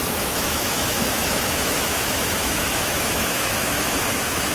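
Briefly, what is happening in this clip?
Waterfall.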